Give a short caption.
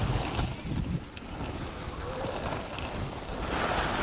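Wind buffeting the microphone: a continuous rushing noise with gusty low rumbles.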